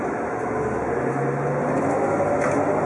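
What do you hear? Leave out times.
Orion V transit bus heard from inside the cabin: its diesel engine runs with a steady drone while standing at a stop.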